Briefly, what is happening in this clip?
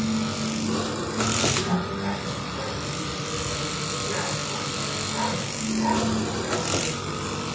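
Steady buzz of a small electric tool at a workbench.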